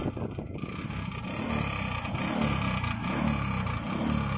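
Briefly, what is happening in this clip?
Bajaj Platina motorcycle under way, its small single-cylinder four-stroke engine running with wind noise over the microphone and an odd abnormal noise. The mechanic places that noise outside the engine, though other mechanics had blamed the engine or the cam chain adjuster.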